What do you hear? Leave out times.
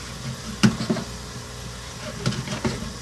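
Knife slicing a portobello mushroom on a small wooden cutting board: scattered soft clicks and taps as the blade meets the board.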